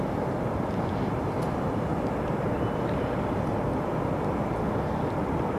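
Steady low rumble of distant outdoor background noise, even in level, with a few faint ticks.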